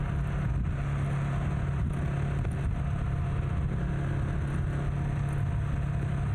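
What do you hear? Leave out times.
Ducati Scrambler's air-cooled 803 cc L-twin running through a Termignoni full-system exhaust, cruising at motorway speed with a loud, fairly steady exhaust note.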